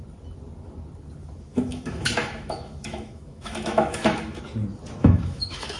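Clattering and knocking of kitchen things, beginning about one and a half seconds in, with a voice among it.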